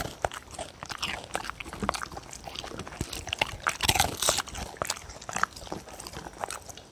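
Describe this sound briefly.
Two dogs eating cereal with pet milk from a wooden bowl: irregular crunching and chewing, with tongues lapping and licking at the bowl.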